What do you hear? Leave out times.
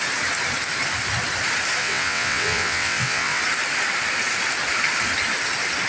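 Steady heavy rain falling and pouring off the roof edges in a continuous hiss. A few low thuds come through it now and then.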